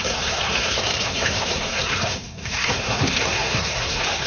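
Water running from a wall tap and splashing into a full plastic basin, a steady rushing splash that drops out briefly about halfway through.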